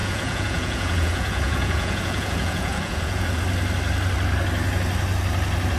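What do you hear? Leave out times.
Komatsu crawler bulldozer's diesel engine running steadily, working as the dozer pushes soil and mud.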